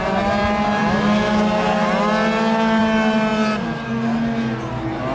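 Several tuned two-stroke racing scooters running hard on track, their engines overlapping as each rises and falls in pitch through acceleration and braking, with one climbing steeply near the end.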